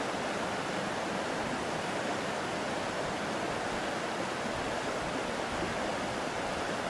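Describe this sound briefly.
Steady rush of a mountain stream cascading over rocks.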